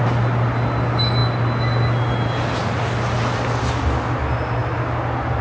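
Steady low hum and even background noise of a subway station platform, with no distinct events.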